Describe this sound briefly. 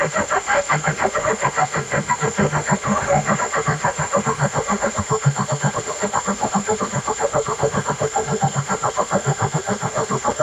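An engine running steadily with a fast, even, pulsing beat and a thin high whine over it.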